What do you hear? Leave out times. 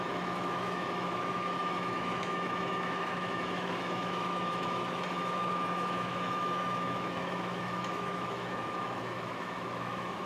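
Clausing engine lathe running under power: a steady gear whine over a low hum from the headstock and drive train.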